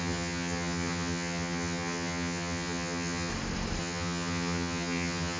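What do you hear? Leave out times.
Diesel engine of a crawler piling rig running steadily at idle.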